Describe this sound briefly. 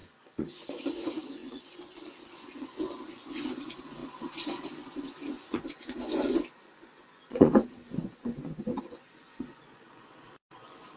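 A damp cloth wiping and scrubbing a wet stainless-steel sink and drainboard in two long stretches of rubbing, with a few sharp knocks on the metal in between.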